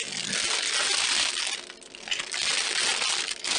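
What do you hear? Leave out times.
Packaging crinkling and rustling in several loud bursts as a shirt is unwrapped and handled.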